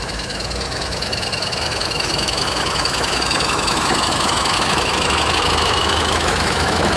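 Roundhouse Tom Rolt live-steam garden-railway locomotive hauling a train of carriages past, its rapid exhaust beats and the wheels running on the track growing louder as it approaches, loudest about halfway through.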